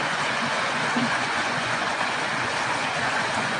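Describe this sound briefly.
Shallow river running over a rocky gravel bed: a steady rush of water.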